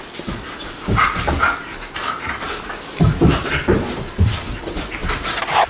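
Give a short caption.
A borzoi and a Doberman puppy playing rough on carpet: scuffling and dull thumps from their paws and bodies.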